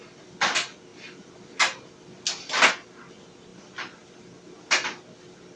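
Clothes dryer running with a low steady hum, while the tumbling load knocks and clacks against the drum at irregular moments, about six times, the loudest a little under three seconds in.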